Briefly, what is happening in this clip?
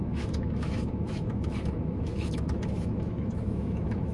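Steady low hum inside a parked car's cabin, with scattered light clicks, scrapes and rustles of someone eating takeout food.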